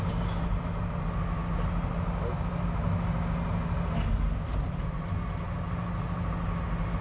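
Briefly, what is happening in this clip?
A heavy loader's diesel engine running under load, heard from inside its cab as the machine crawls onto a lowbed trailer.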